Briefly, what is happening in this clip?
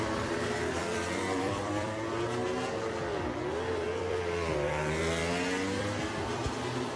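Several MotoGP race bikes' four-cylinder engines revving and accelerating away as they pull off one after another.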